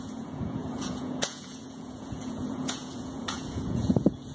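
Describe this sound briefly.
Black Legion survival machete chopping into leafy branches and brush.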